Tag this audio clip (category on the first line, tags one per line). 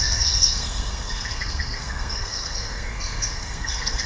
Soundscapes > Nature
phenological-recording
meadow
nature
raspberry-pi
soundscape
field-recording
alice-holt-forest
natural-soundscape